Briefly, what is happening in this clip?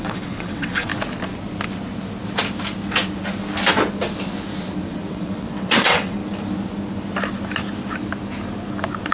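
Steady low hum of a small cabin, with scattered small clicks and knocks.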